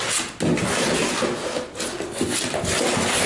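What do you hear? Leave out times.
American Eskimo puppies pawing and chewing at a cardboard box, making an irregular scratching and scraping of cardboard.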